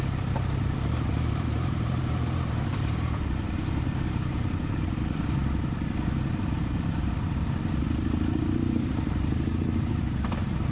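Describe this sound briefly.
Triumph Trident 660's three-cylinder engine running steadily at low revs as the motorcycle is ridden slowly over a rough, rocky dirt track.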